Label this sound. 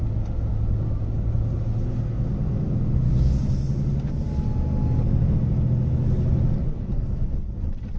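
truck engine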